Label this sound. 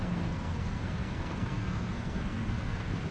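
road traffic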